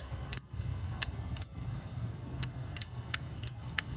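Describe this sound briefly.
Zippo lighter lid being flipped open and snapped shut again and again: sharp metallic clicks, about fifteen in all, some with a brief high ring. A low steady rumble runs underneath.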